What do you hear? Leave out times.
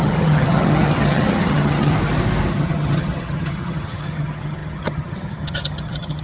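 Sharp metallic clicks and clinks of parts being handled and fitted on an elebia lifting hook's clutch assembly.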